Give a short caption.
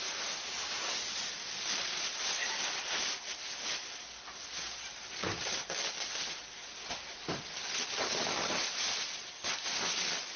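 Plastic bubble wrap being pulled and unwound by hand, rustling and crinkling.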